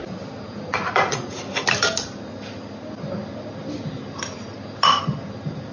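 A spoon knocking against the rim of a metal pressure cooker as spice powder is tipped onto raw beef: a cluster of sharp clinks about one to two seconds in, then one more clink about five seconds in.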